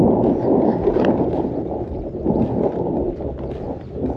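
Wind buffeting the microphone over the rumble and rattle of a hardtail mountain e-bike riding a bumpy, stony grass track.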